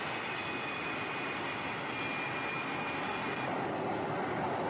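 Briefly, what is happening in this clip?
Jet engine noise from Lockheed F-80 Shooting Star fighters' Allison J33 turbojets running on the ground: a steady, loud roar.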